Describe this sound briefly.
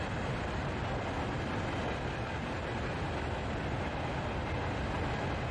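A long freight train of wagons running past at speed.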